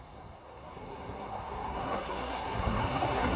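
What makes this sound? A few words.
train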